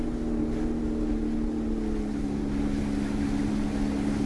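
Sea-Doo personal watercraft engine running steadily underway, with water rushing past the hull. Its pitch dips slightly in the first couple of seconds, then holds.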